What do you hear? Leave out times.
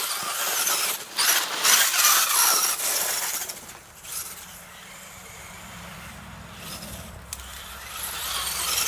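Radio-controlled off-road buggy driving, its motor whining and gliding up and down in pitch with the throttle, with tyre noise over snow and pavement. Two loud runs.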